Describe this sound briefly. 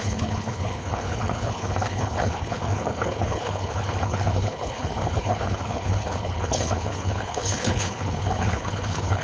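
Soup bubbling at a rolling boil in a stainless-steel pot on a gas burner, over a steady low hum.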